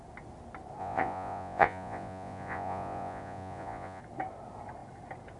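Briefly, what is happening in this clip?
Scattered small metallic clicks and ticks of a screwdriver and wires being worked at the terminals inside a metal A/C disconnect box.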